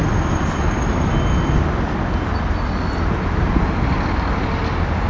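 Distant, steady low rumble of a Boeing 777 freighter's twin jet engines cruising high overhead, with a faint thin high tone in the first two seconds.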